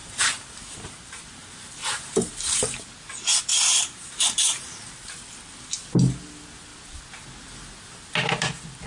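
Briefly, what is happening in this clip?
Scattered light metal clicks and clinks of small steel sewing-machine parts being handled, as a steel bushing is slid onto the machine's bare main shaft and set in place.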